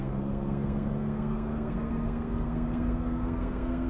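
TVS Apache 200's single-cylinder engine pulling steadily in a long third gear, its pitch climbing slowly and evenly as the bike gains speed, over a low wind rumble.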